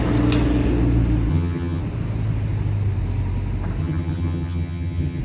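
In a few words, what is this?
car engine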